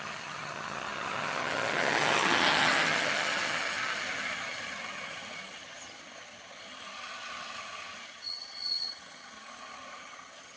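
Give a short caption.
Road traffic with auto-rickshaw engines running.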